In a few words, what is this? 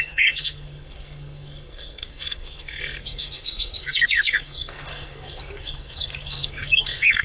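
bird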